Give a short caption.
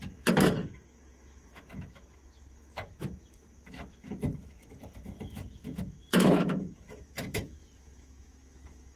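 Hand screwdriver turning screws into small metal hinges on a plywood seat lid in an aluminium boat: a run of small scraping clicks, with four loud knocks along the way.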